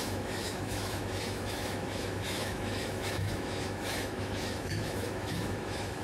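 A man's quick, sharp breaths, about two a second, in time with fast push-ups, with a few soft thumps on the floor. A steady low hum runs underneath.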